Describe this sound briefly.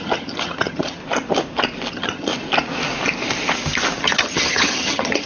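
A person chewing food close to the microphone: many short wet clicks and smacks of the mouth.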